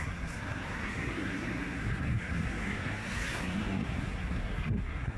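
A Volvo car-transporter truck drives past on the street, its road and engine noise swelling and fading over a few seconds, while wind rumbles on the phone's microphone.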